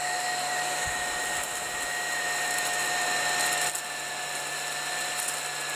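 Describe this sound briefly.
Mini ladybird desktop vacuum cleaner's small electric motor running steadily with a whine.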